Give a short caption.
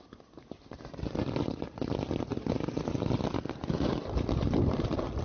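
Pyroland Samurai Soul firework fountain.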